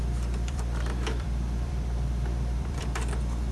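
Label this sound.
floppy drive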